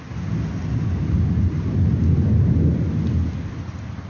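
Thunder rumbling low, swelling over about two seconds and then fading away, over a steady hiss of rain.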